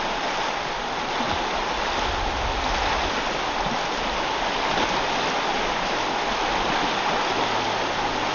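Fast river water rushing through rapids around a drifting boat: a steady, even churning rush.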